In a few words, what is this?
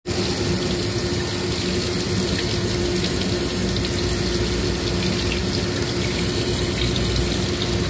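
water tap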